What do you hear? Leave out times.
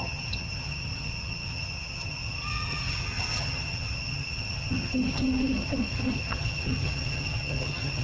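Steady high-pitched insect drone throughout, over a low background rumble.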